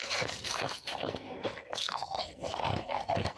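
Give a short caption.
Close-miked crunching of ice being bitten and chewed: rapid, continuous crunches with no real pause, as balls of frozen ice are eaten.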